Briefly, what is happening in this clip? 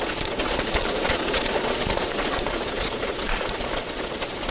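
A wood fire crackling.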